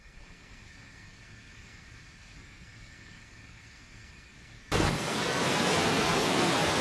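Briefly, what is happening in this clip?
Waterfall pouring into a pool.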